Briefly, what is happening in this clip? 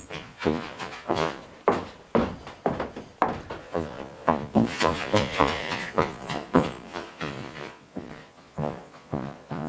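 Footsteps of a person and a dog going up wooden stairs and across a wooden floor.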